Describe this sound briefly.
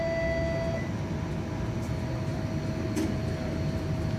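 Inside a TTC streetcar: a steady low rumble and an electrical hum from the car's equipment.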